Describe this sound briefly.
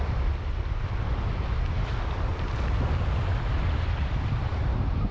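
Wind buffeting the microphone in a steady low rumble, over the wash of small surf waves breaking and running up the beach.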